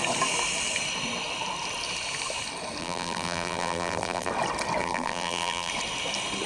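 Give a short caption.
A scuba diver's breathing through a regulator, heard underwater.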